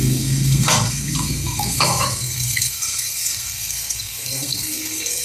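Tomato sauce of a lobster stew simmering in a metal pan on the stove, with a faint liquid hiss, two sharp knocks about a second apart, and a low hum that fades out about two and a half seconds in.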